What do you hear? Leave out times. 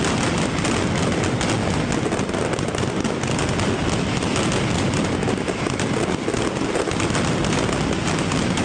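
Mascletà: a barrage of ground-level firecrackers going off in rapid succession.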